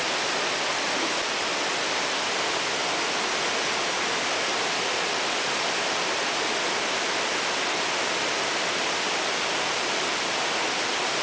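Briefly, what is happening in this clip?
Steady rushing of fast-flowing creek water: an even, unbroken hiss with no pauses or changes.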